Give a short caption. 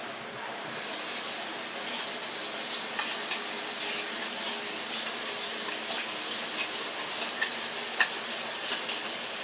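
Kitchen tap running steadily, with scattered light clinks over the water.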